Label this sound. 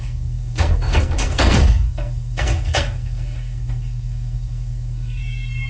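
cat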